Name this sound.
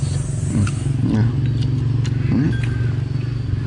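chopsticks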